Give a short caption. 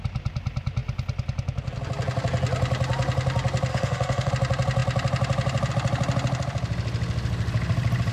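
Old farm tractor engines running steadily under load while pulling plows through stubble, with an even pulsing beat. The engine sound changes abruptly several times as one tractor gives way to another.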